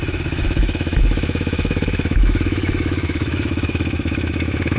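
Off-road race vehicle's engine running steadily at low speed with an even, fast putter, with a few low thumps, the sharpest about two and a half seconds in.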